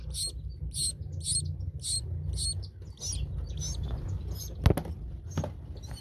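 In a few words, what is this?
finch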